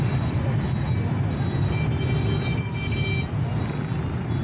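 Dense rush-hour traffic of motorbikes and scooters streaming past, a steady mass of small engines running, with brief thin high tones about two seconds in.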